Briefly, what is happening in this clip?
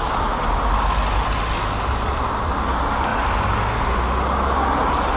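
Road traffic: cars passing on a busy road, with a steady low rumble of wind on the microphone.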